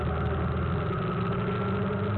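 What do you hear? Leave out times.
Suzuki GSX750F's inline-four motorcycle engine running on the move.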